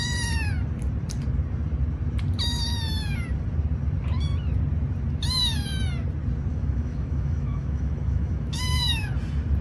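Kitten meowing five times, each short high meow falling in pitch, the third one fainter.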